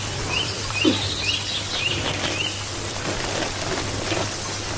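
A small bird chirping: a quick series of short rising chirps, about two a second, through the first half, then stopping. Under it runs a steady low hum and soft rustling.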